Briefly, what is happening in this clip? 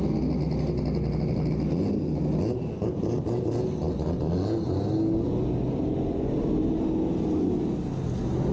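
BMW E30 drift car's M20 straight-six engine running steadily at low revs, loud and close, as the car creeps along at walking pace.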